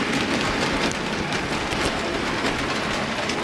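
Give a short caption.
Model trains running on the layout: a steady rolling rattle of small wheels on the rails, with fine clicks over the rail joints.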